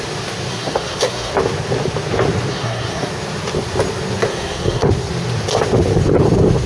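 Irregular clicks and knocks over a low rumble and a steady hiss. They begin about half a second in and come thicker and louder near the end.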